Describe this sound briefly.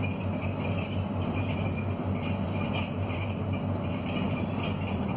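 Interior sound of a Scania K230UB city bus climbing a hill, its Scania DC9 five-cylinder diesel pulling steadily under load through the ZF Ecomat automatic. A constant rattling from the worn, poorly kept bus runs over the engine drone.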